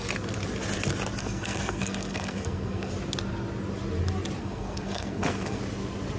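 Plastic snack-bar wrappers crinkling as they are handled and dropped into a wire shopping cart, with small clicks and one sharp click about five seconds in, over a steady low hum.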